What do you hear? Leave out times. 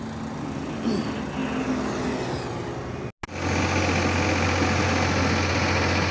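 A vehicle engine running at low level.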